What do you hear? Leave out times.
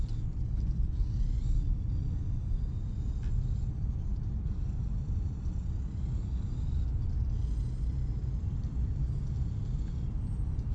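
Wind rumbling steadily on the microphone, with the faint high whine of a Tamiya Dual Rider RC trike's small electric motor and gears rising and falling as it speeds up and slows down.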